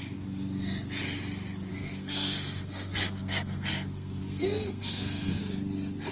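Breaths close to the microphone: short hissy puffs about a second apart. Under them runs a steady low hum, and a few quick clicks of the phone being handled come about two and a half seconds in.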